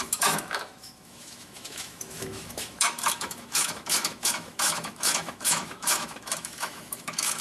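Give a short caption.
Hand socket ratchet clicking as a nut is worked loose from a stud.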